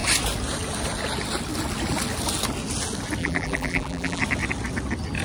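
Mallard ducks quacking close by, with a quick even run of quacks about halfway through.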